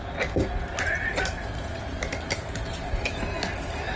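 Hard plastic trading-card holders clicking and tapping as they are handled and set into plastic display stands: scattered light clicks, with a few sharper ones about half a second and a second in.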